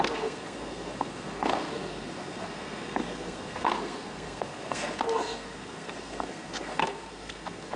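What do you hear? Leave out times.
Tennis ball struck back and forth by racquets on a hard court in a long baseline rally.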